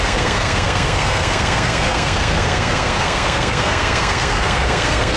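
Heavy rain falling in a steady hiss over a low rumble.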